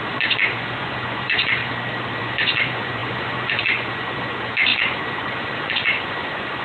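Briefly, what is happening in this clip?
Failed 1TB Seagate 7200 RPM SATA hard drive, powered on, clunking in a steady repeating pattern.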